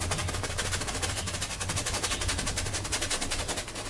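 Rapid, even tapping, about a dozen taps a second, over a low steady hum.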